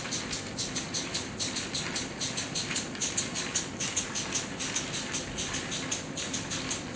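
Four-cylinder LEGO Technic air-motor locomotive running on liquid-nitrogen gas: its cylinders exhaust in a rapid, even chuffing hiss, about six puffs a second, with the light clatter of the train on plastic track underneath.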